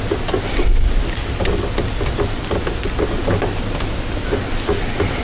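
Light clicks and taps of a Dual CS 607 turntable's removable headshell being handled and fitted onto the end of the tonearm, with one sharper click near the end.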